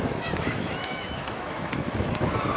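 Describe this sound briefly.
Stadium crowd noise from a football game: a steady hubbub of many voices with scattered shouts and a few sharp clicks as the ball is snapped.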